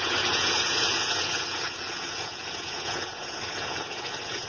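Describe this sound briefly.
Red chile salsa sizzling in hot oil as it is poured from a stainless steel pot into a frying pan: a steady hiss.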